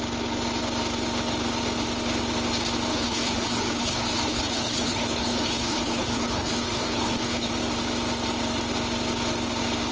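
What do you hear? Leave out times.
Siemens iQ front-loading washing machine running steadily, its motor giving a constant hum with a steady whining tone. There are no pauses or drum reversals.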